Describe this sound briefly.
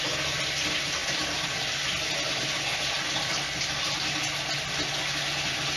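Bathtub faucet running steadily into a plastic bucket, filling it with water, with a faint steady low hum underneath.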